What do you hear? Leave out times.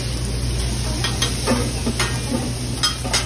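Food sizzling on a hibachi flat-top griddle while a cook works it with two metal spatulas, the steel blades scraping and clicking on the hot plate.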